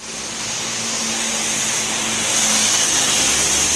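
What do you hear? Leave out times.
A car drives past on a rain-wet street, its engine running low under a steady hiss of tyres on the wet road.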